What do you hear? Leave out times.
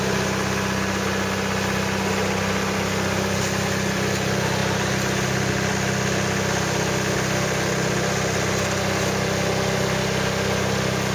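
Motorboat engine running steadily, under a continuous rush of water from its wake.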